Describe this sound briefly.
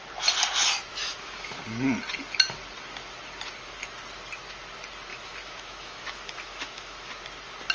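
Eating from a ceramic rice bowl: chopsticks scraping and clacking against the bowl as rice is shoveled into the mouth from the rim.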